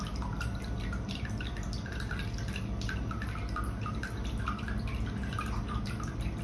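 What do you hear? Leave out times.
Hot-spring water trickling and dripping into an open-air bath tub, many small irregular splashes over a steady low hum.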